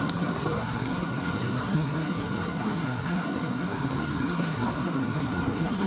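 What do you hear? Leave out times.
Steady low background hum of indoor machinery or ventilation, with faint steady higher tones held over it.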